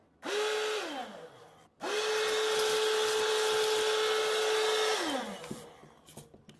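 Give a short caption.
Homemade PVC-pipe vacuum cleaner driven by a 775 12-volt DC motor, running with a steady whine and rush of air. It is switched off and on several times, and each time it stops the pitch falls as the motor spins down.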